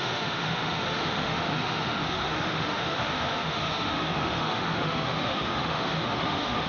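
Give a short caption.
Tuned Audi RS6 C8's 4.0-litre twin-turbo V8 running hard on a chassis dyno, revs climbing slowly during a dyno pull.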